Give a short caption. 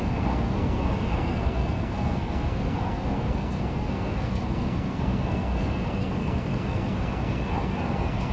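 Steady running noise of a Kyushu Shinkansen train heard from inside the passenger car while travelling at speed: a constant low rumble, with a faint steady high tone above it.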